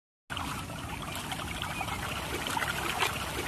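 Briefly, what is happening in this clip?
Shallow muddy water trickling in a channel, broken by a few short silent gaps.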